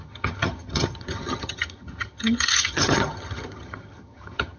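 Paper and a journal's covers being handled on a cutting mat: light taps and paper rustles, with a louder rustle and a sharp knock about three seconds in.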